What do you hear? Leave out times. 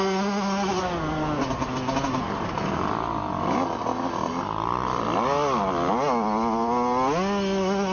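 Motocross dirt bike engine, heard from the onboard camera, revving up and falling back over and over as the rider opens and closes the throttle around the track, with sharp rises in pitch when it accelerates hard.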